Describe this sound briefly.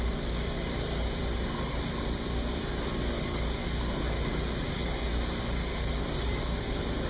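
E/One one-horsepower grinder pump running submerged in a water tank, a steady whir, its grinder working on a cotton T-shirt.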